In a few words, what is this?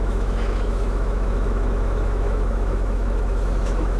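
truck engine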